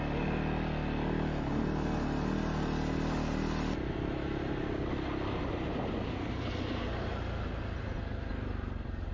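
ATV engine running steadily while the machine is ridden uphill, its note shifting about three and a half seconds in.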